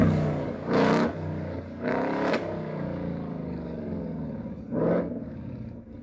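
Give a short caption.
2018+ Ford Mustang GT's 5.0-litre V8 through an ARMYTRIX valved exhaust, run hard: the revs climb steeply and drop away several times, and the car comes past with the engine note swelling and falling off.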